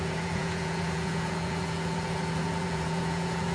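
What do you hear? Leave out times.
Okuma Captain L-470 CNC lathe running.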